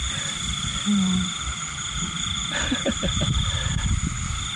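Night insects, crickets, trilling steadily in high, even tones. In the second half, grass rustles and small knocks as hands work in the grass.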